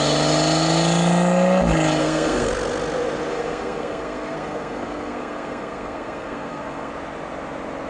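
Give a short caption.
Stage 2 tuned BMW M240i's B58 3.0-litre turbocharged inline-six, with a catted downpipe and resonator delete, heard at the intake and exhaust.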